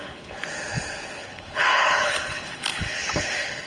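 A hiker breathing hard while climbing uphill on foot: a loud, breathy exhale about two seconds in, with fainter breaths between and a few soft thumps.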